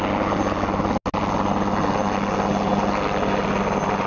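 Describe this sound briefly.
Light single-rotor helicopter flying low overhead: a steady, loud rotor beat and engine sound.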